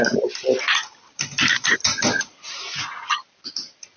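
Typing on a computer keyboard: a quick run of clicking keystrokes entering a short word, with a brief pause near the end.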